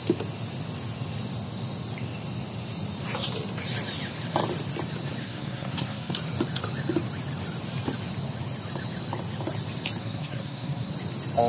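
A steady, high-pitched insect trill, one unbroken tone, over faint outdoor background, with a few faint clicks.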